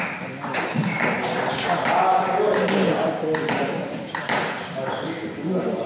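Table tennis balls ticking sharply at irregular intervals, with people talking between the ticks.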